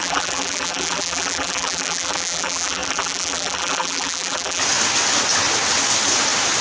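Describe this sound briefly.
Steady rain falling on a tiled patio and concrete yard, with a few louder single drops ticking through the even patter.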